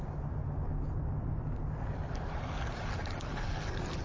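Steady outdoor background noise: a low rumble with a hiss over it, turning brighter about two seconds in, with a few faint ticks.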